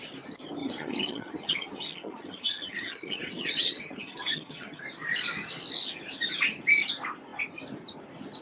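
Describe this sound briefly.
A dense chorus of small songbirds chirping and twittering, many short calls overlapping.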